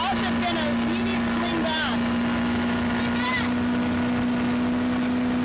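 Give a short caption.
Boat's outboard motor towing two tubes.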